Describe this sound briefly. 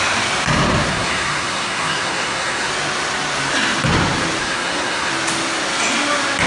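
Heavy slam balls thrown down hard onto a rubber gym floor.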